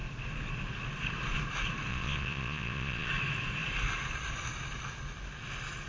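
Skis sliding steadily over a groomed snow piste, with wind noise on an action camera's microphone.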